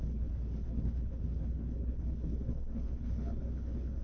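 Steady low rumble of engine and road noise from a moving vehicle, heard from inside it.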